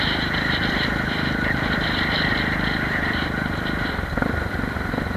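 Apollo RX250 supermoto's 250 cc single-cylinder engine running steadily at an easy cruising speed, heard from the rider's helmet with wind rush over it.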